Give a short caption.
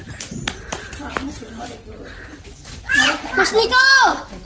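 Children calling out while playing hide and seek.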